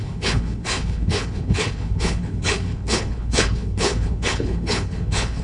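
Kapalabhati breathing through one nostril: a faint, rapid, even series of short, forceful nasal exhalations, a little over two a second, each driven by pulling in the belly.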